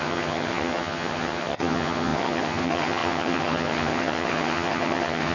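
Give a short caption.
Running water, a steady even rush like a stream.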